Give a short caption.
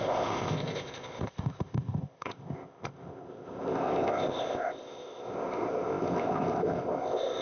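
Muffled underwater noise picked up by a camera in a waterproof housing: a steady low rushing of water.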